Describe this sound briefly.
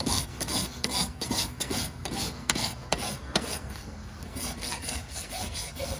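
Farrier's hoof rasp filing a horse's hoof wall.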